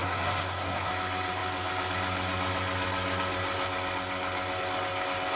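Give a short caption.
A 1x30 belt sander running steadily, its motor humming loud and even, while a knife blade held in a C-clamp is dabbed against the belt at the platen edge to grind a rock pattern into the steel.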